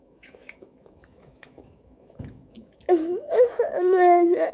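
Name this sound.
boy's voice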